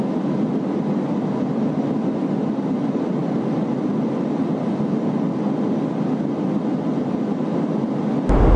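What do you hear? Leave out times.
Steady in-flight jet aircraft noise, engine and airflow rumble as heard on board the tanker.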